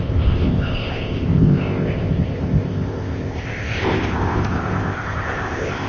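Steady low rumble of highway traffic outdoors, with a brighter tyre-like hiss rising about four seconds in as a vehicle goes by.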